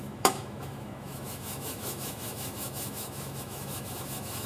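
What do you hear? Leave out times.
A scouring pad scrubbing a wooden kitchen utensil in quick, rhythmic rasping strokes.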